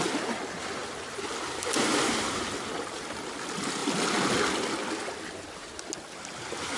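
Water lapping against the hull of a small fishing boat, in slow swells a couple of seconds apart, with a couple of light clicks.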